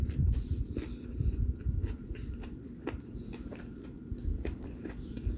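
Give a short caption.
A man biting into a fried chicken sandwich and chewing the mouthful close to the microphone, with irregular small mouth clicks.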